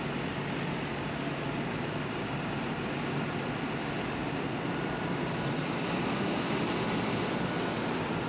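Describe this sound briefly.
Heavy vehicle engine running steadily.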